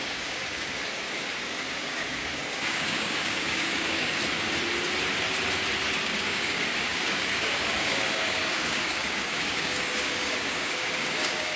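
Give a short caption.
Märklin HO model trains running: a steady hiss of metal wheels rolling on the track, with a faint whine from the locomotive motors.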